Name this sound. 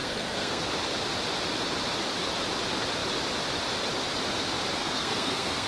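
waterfall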